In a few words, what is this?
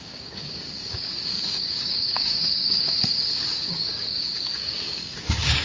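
insect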